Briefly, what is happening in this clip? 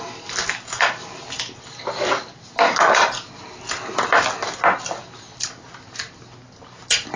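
Bites into a large, hard, fried taco shell crunching and crackling.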